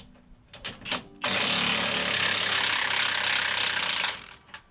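Milwaukee Fuel cordless impact wrench hammering for about three seconds as it breaks loose a rear control arm bolt, after a few light clinks of the socket going onto the bolt.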